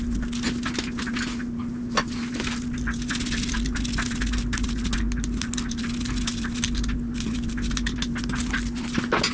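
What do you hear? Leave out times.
Hands working on a motorcycle engine's wiring and intake parts.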